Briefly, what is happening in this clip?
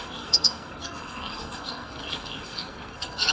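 Small wild finches, Eurasian siskins and goldfinches, giving short high chirping calls scattered throughout, many of them quick falling notes, over a faint steady hiss.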